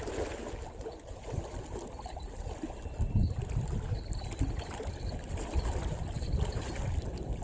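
Lake water splashing and trickling as a carp is scooped into a landing net and lifted out, over a steady low wind rumble on the microphone.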